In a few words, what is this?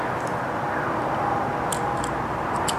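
hand tools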